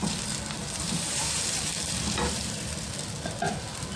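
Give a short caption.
Dosa batter sizzling on a hot griddle as a ladle spreads it round in circles.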